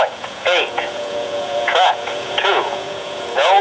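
The automated voice of a trackside equipment defect detector reading out its report over a railroad scanner radio.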